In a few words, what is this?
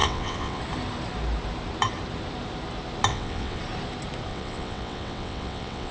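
tweezers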